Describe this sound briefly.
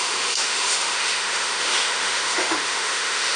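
Mussels and garlic sizzling steadily and faintly in hot oil in a Cookeo multicooker bowl set to browning, with a few short taps and rustles as spaghetti is pushed into the bowl by hand.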